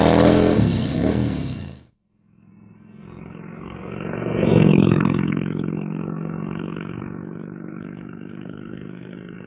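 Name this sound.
motorcycle engine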